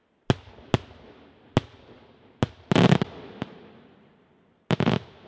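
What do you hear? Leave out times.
Daytime fireworks shells bursting overhead: an irregular series of about twenty loud, sharp bangs, some in quick pairs or clusters, each trailed by a fading echo.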